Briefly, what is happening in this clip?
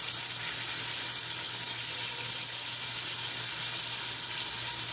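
Chopped vegetables and bay leaves sizzling steadily in hot oil in a metal pot, stirred with a wooden spoon, over a faint low hum.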